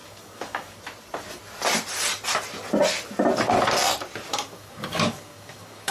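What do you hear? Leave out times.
Handling noise.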